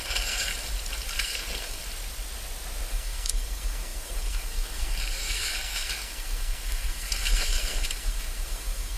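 A fishing reel being wound in three short bursts while a hooked pike is played close to the bank, over a steady low rumble of wind on the microphone.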